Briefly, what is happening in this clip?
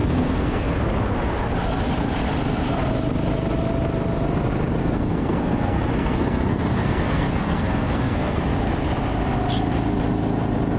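Go-kart engine heard onboard while lapping, its pitch rising and falling again and again as the kart accelerates and slows through the corners.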